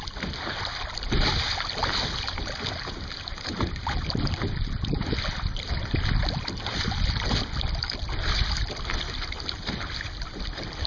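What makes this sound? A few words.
wind and water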